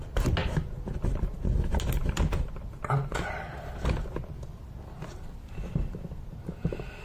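Handling noises from a camera being lowered and repositioned over a desk: a string of light clicks and knocks, with some paper rustling from the instruction sheet.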